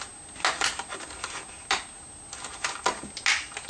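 Clear plastic packaging tray being pried open by hand: about half a dozen sharp, irregular plastic clicks and snaps, the loudest two near the end.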